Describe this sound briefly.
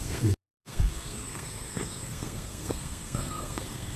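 Footsteps on bare dirt against quiet outdoor background noise.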